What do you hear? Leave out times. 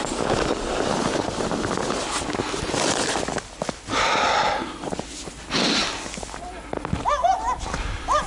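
A snow shovel scraping fresh snow off wooden boards in several separate strokes, with footsteps crunching in the snow between them.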